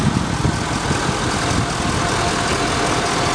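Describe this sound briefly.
Ford 6.7L Powerstroke V8 turbodiesel idling steadily.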